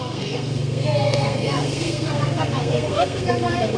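A motor vehicle's engine running steadily close by, its low hum growing louder about a second in and easing near the end, under the chatter of a group of people.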